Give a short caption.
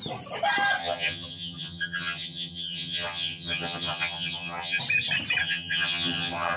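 Kelso gamecocks crowing several times, with clucking between the crows.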